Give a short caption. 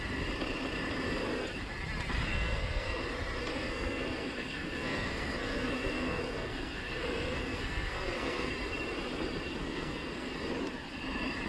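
Downhill mountain bike riding fast on a packed-dirt jump trail: tyres rolling and rumbling over the dirt with wind buffeting the camera microphone.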